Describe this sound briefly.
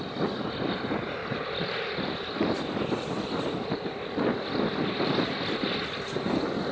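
Steady, rough rumbling noise: wind buffeting the microphone over a low engine drone from the ship and tug under way.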